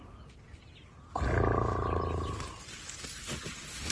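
A young African elephant gives a loud, low roar-like call that starts abruptly just over a second in and lasts about a second and a half, followed by rustling of bush.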